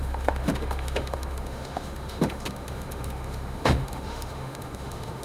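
High heels clicking quickly on paving, then car doors opening and thudding shut, the loudest thud about four seconds in and another at the very end, over a steady low hum.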